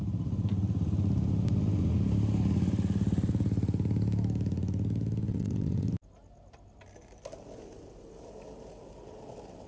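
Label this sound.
motorcycle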